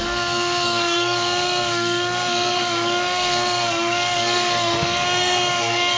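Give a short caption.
Petrol brush cutter running at high speed, a steady engine whine that wavers slightly as the throttle moves.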